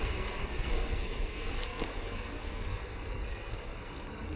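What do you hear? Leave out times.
Steady low rumble of wind on an action camera's microphone and tyre noise from a gravel bike being ridden, with a few light clicks.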